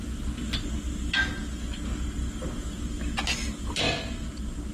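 A few sharp metallic clicks and clinks of a hand tool against the small engine's carburetor choke linkage as the choke rod is refitted, the loudest about four seconds in, over a steady low hum.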